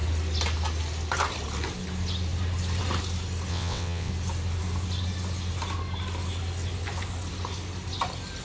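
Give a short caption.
Water splashing in a plastic basin as plastic toy trucks are handled in it.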